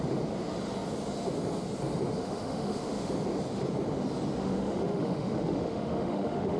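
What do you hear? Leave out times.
E7 series Shinkansen pulling out along the platform.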